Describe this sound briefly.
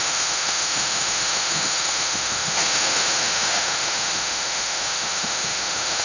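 Raw diced potatoes frying in groundnut oil in a steel kadai, a steady sizzling hiss as their water spits in the hot oil.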